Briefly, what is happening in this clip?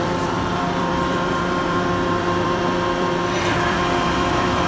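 Haas VF-0 vertical machining center powered up, giving a steady electrical hum.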